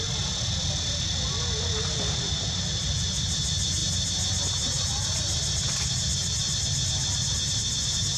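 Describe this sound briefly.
A steady chorus of insects: a continuous, high-pitched chirring from many insects at once, over a low steady rumble.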